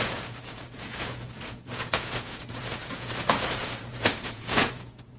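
Clear plastic garment bag rustling and crinkling in irregular bursts as a folded piece of clothing is pulled out of it; the rustling stops near the end.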